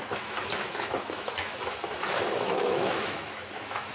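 Brown paper shopping bag crinkling and scraping as it is dragged across a rug with a cat sitting in it, with sharp paper crackles all through, loudest about three seconds in.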